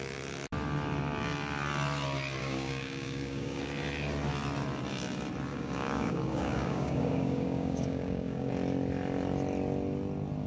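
Several small motorcycle engines revving through a hairpin curve, their pitch rising and falling in sweeps as the riders pass. The sound breaks off abruptly for an instant about half a second in.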